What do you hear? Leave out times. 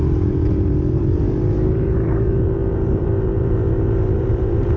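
Quad (ATV) engine pulling away and speeding up.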